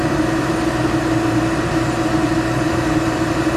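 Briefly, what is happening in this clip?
A 12-volt DC marine air conditioner, a 5,000 BTU cool-only unit, running steadily: an even hum from the compressor and blower with a steady mid-pitched tone, drawing just over 28 amps.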